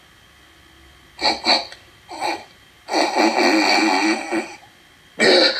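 Bear, the costumed puppet character, sniffing hard through a clogged nose, heard from a TV speaker: a few short sniffs, then a longer wavering, strained snuffle about two and a half seconds in, and a louder burst near the end. He is trying to smell but his nose is stuffed up.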